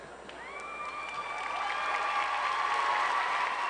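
Large audience applauding and cheering, the clapping swelling over the first couple of seconds, with high held whoops over it.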